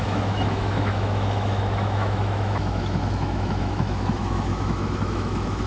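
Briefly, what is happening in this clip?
Komatsu D61EX bulldozer's diesel engine running steadily under load, with clanking throughout.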